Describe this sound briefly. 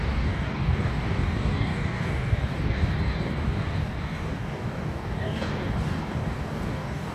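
Electric local commuter train approaching a station platform: a steady low rumble.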